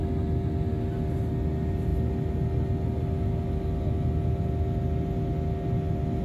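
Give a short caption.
Cabin noise inside a Boeing 737-800 climbing after takeoff: a steady, loud rumble of its CFM56-7B engines and the rushing air, with a few steady hum tones over it.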